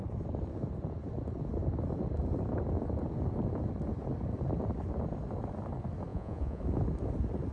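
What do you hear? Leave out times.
Wind buffeting the microphone of a camera on a moving bicycle, a steady low rumble.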